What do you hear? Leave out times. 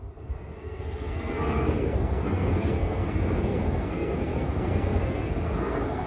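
Hitachi Class 800-series Intercity Express Train passing at speed on its underfloor diesel engines, a rush of wheels and engines.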